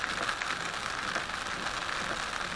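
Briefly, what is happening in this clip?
Heavy rain beating steadily on a moving car, picked up by a dashcam inside the car, as a dense even hiss.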